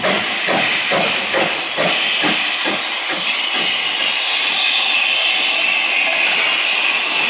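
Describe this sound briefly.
Steam locomotive 761 coming to a stand.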